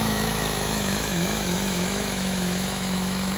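Diesel pickup truck pulling a weight-transfer sled at full throttle, its engine running loud and steady at high revs under heavy load. The pitch wavers briefly about halfway through, then holds.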